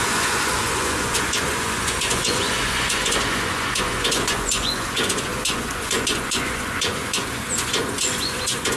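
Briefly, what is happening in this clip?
Birds calling outdoors with short high chirps over a steady background hum.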